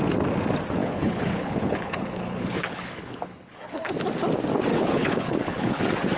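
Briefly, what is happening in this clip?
Wind buffeting the microphone on a boat at sea, with a faint low engine hum and water noise underneath.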